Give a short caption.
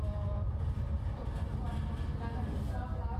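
Steady low rumble inside a moving aerial tramway cabin, the 150-person Gangloff cabin of a large reversible cable car, with indistinct passenger voices over it.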